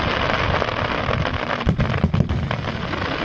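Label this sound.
fireworks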